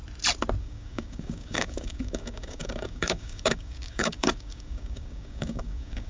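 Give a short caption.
Masking tape being pulled off the roll, torn and pressed down along the edges of a board: irregular sharp rips and scrapes.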